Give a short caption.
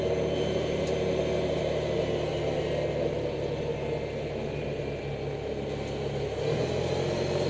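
Off-road vehicle's engine running while driving a gravel road.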